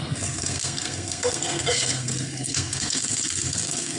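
Eggs sizzling in hot oil on a tawa. Sharp clicks and scrapes of a metal knife cutting the fried eggs into pieces against the pan come several times over the sizzle.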